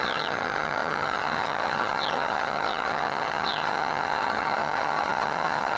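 A steady rushing hiss, with a few short, high, downward chirps over it, typical of a small bird.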